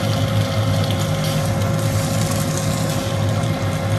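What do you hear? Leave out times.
Mirin-marinated silver flounder fillets sizzling in a hot frying pan as they are laid in, with a steady low hum underneath.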